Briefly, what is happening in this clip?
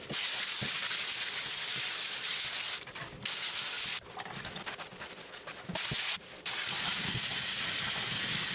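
Tap water running hard into a utility sink as freshly tie-dyed cloth is rinsed out, in several long stretches that start and stop abruptly, with quieter handling sounds in between.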